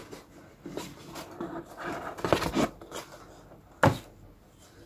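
Soft, intermittent rustling and scraping of cardboard and paper as a wig box is opened and its contents handled, with one sharp knock about four seconds in.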